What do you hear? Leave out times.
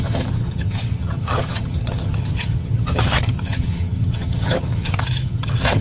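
Irregular scratching, scraping and crunching as a metal rod and gloved fingers dig loose grit and rock debris out of a small crystal pocket (vug) in the rock. The clicks and scrapes come unevenly throughout, over a steady low hum.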